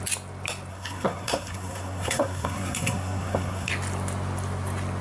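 Metal spoon and fork clinking and scraping on a plate in irregular clicks as rice is mixed with cassava-leaf curry and sambal, over a steady low hum.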